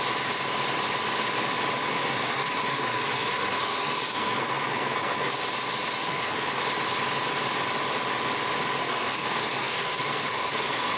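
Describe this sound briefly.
Compressed-air hiss of a gravity-feed paint spray gun spraying paint, with a steady whistling tone.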